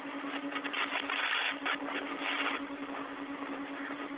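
Open spacewalk radio channel: steady hiss with a constant low hum, and a louder rush of noise about a second in lasting under a second, with a weaker one soon after.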